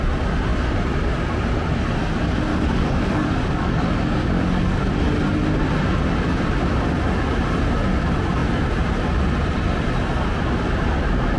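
Steady hum of distant road traffic, motorbikes and cars blending into a continuous low rumble, with one engine's drone standing out for a few seconds around the middle.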